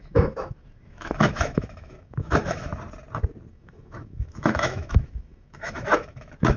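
Kitchen knife slicing crisp green chillies on a plastic cutting board, in short clusters of cuts about once a second.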